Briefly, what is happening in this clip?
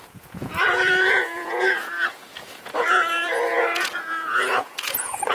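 Warthog squealing in distress while African wild dogs bring it down.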